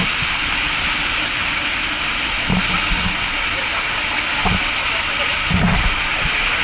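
Water rushing down an enclosed water-slide tube, a steady hiss, with a few dull thumps, the loudest about five and a half seconds in.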